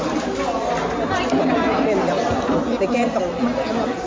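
Indistinct chatter of several voices talking in a café.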